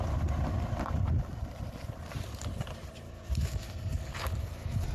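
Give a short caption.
Hyundai Creta SUV driving slowly over a stony dirt track, with wind on the microphone.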